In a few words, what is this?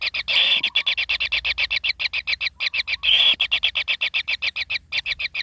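kingfisher chick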